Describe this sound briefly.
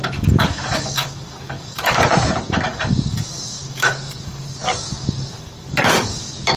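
Scattered knocks.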